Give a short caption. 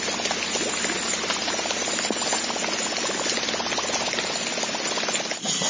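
Swamp ambience: a steady high-pitched insect drone over dense faint crackling.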